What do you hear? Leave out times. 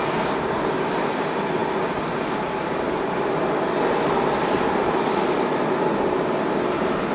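Air Canada jet airliner's engines running at taxi power as it rolls past: a steady, loud rushing noise with a high whine over it.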